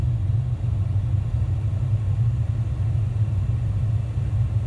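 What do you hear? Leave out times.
Steady low rumble of cockpit noise inside a Dassault Falcon 7X business jet on final approach.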